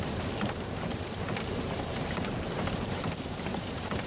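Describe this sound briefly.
Sleet pellets falling and striking surfaces: a dense, steady hiss full of tiny ticks, with a low rumble underneath.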